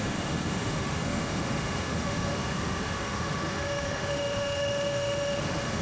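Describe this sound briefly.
Electric ducted-fan motor of an E-flite Habu radio-controlled jet in flight, heard from a camera on board.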